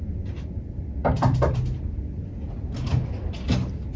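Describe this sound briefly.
Steady low room hum with a few scattered clicks and knocks.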